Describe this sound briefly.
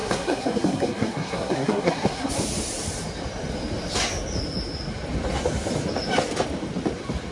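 NJ Transit electric push-pull commuter train passing close by.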